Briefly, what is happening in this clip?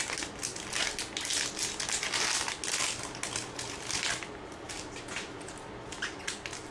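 Plastic and foil wrappers of football trading-card packs being crinkled and pulled open by hand: an uneven run of crackling rustles, with a few sharper, louder crackles.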